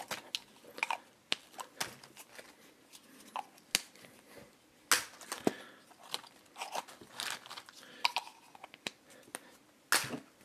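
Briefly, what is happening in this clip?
Plastic toy test tubes being opened one after another: irregular sharp clicks and knocks as the blue plastic caps come off and the tubes are handled, with cellophane-wrapped figures crinkling as they are shaken out onto a pile of wrapped packs.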